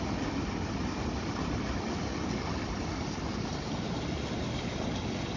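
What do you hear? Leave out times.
Storm surf breaking over a rocky shore and a tetrapod breakwater, a steady rush of noise with a low rumble, heavy typhoon swell.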